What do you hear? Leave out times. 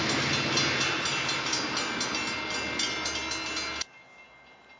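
A train running past and away along the track, its wheels clicking in a quick even rhythm with a steady rumble, the noise slowly fading.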